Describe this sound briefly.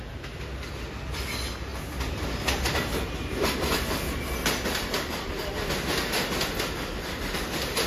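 New York City Subway A train pulling into an elevated station.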